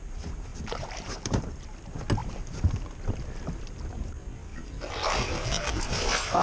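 Water splashing as a hooked fish thrashes at the surface beside an inflatable boat and is scooped into a landing net, louder in the last couple of seconds. A few sharp knocks come earlier, and a brief louder sound comes near the end as the net lifts the fish out.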